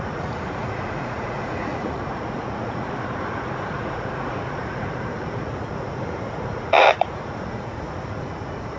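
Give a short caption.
Distant rumble of approaching diesel freight locomotives, steady and low.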